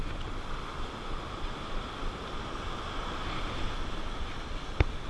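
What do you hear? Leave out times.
Surf washing up a sandy beach, with wind buffeting the microphone.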